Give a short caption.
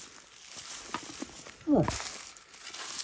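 A hunter's imitation bull moose grunts.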